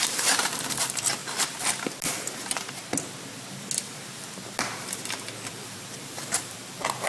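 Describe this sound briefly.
The wrapper of a chocolate surprise egg being torn open and crinkled.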